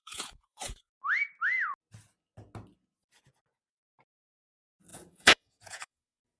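Sharp clicks and taps of a kitchen knife cutting a burger bun and slicing a tomato on a wooden chopping board, the loudest click a little past halfway. Near the start come two quick whistle-like tones that rise and fall.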